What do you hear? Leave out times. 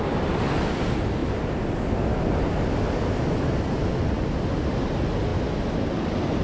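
Rough sea surf breaking and washing over shore rocks in a steady, loud rush, with wind buffeting the microphone.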